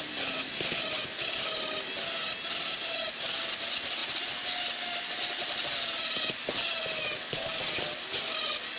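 High-speed rotary tool with a sanding drum grinding inside the aluminium intake port of a motorcycle cylinder head, smoothing out a casting flaw: a steady whine that wavers in pitch over a rough grinding hiss as the drum bears on the metal.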